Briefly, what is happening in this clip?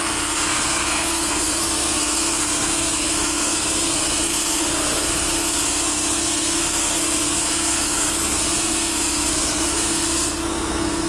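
Pressure-pot sandblaster blasting the steel hood panel of a 1936 Ford truck: a continuous loud hiss of air and grit with a steady low hum underneath.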